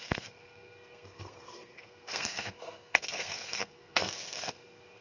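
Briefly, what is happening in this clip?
Stick (arc) welder striking short tack welds on small steel pieces: a string of separate bursts of arc crackle and hiss.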